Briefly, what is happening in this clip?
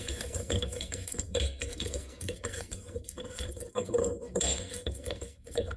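Steel socket turned by hand on a Norton Commando gearbox sprocket nut, a quick run of metallic clicks and rattles as the nut is spun loosely onto its left-hand thread.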